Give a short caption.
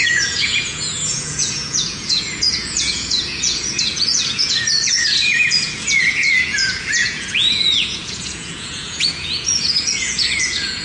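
Birds chirping and singing: many short overlapping chirps and whistles over a low steady background noise.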